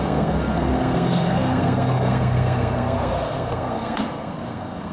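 An engine running steadily with a low hum, swelling slightly near the middle, and one brief sharp squeak dropping in pitch about four seconds in.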